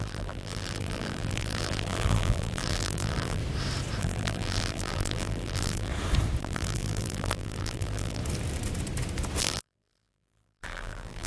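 Scratching and rustling as a Sharpie marker is drawn around the edge of a paper template on a wooden block, over a steady low rumble. The sound cuts out completely for about a second near the end.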